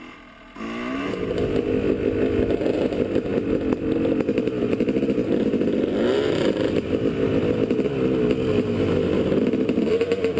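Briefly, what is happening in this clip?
Dirt bike engine heard from a camera on the bike. It revs up and falls away again and again while riding a trail.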